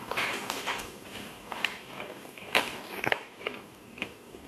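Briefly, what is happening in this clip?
Potato chips crunching as they are chewed, mixed with the crinkle of the foil chip bag being handled.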